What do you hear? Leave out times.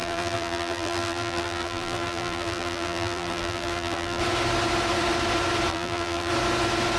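Four Delta AFB1212SH 120 mm fans running at full speed (up to 3400 rpm) on a radiator: a steady rush of air with a steady whine of tones on top, quite noisy.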